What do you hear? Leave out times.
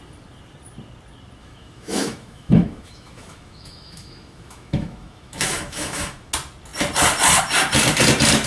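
Cordless impact driver sinking drywall screws through a ceiling patch into the joists, in several separate bursts of rapid hammering.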